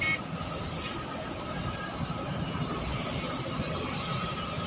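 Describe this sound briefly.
Heavy diesel machinery, excavators and dump trucks, heard from afar as a steady mechanical drone with a constant high whine running through it.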